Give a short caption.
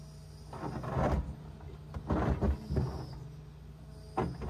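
John Deere 245 excavator's diesel engine running steadily while its bucket scrapes and digs through gravelly soil.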